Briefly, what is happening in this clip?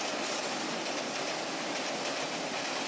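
Passenger coaches rolling past close by over a steel girder bridge: a dense rumble with a fast, steady clatter of wheels over the rail joints.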